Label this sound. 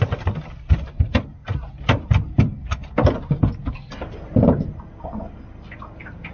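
fish flapping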